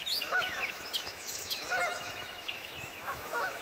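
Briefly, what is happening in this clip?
Birds calling.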